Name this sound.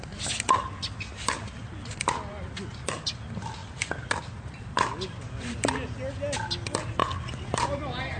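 pickleball paddle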